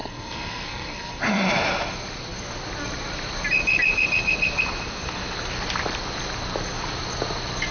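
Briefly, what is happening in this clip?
Outdoor ambience with an insect chirping.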